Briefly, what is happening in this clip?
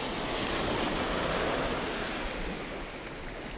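Small ocean waves breaking and washing up onto a sandy beach in a steady surf noise, with wind buffeting the microphone.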